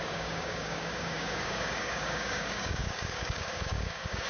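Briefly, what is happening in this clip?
MIG welding arc running steadily from a Millermatic wire-feed welder as a bead is laid, a dense, even hiss.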